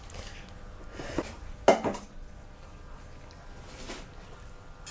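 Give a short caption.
A few separate knocks and clatters of kitchen containers being handled and set down around a stainless steel sink counter.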